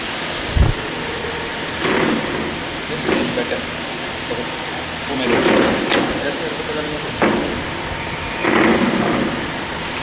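Distant shouting voices come in short calls over faint open-air ambience from the pitch, with a low thump about a second in.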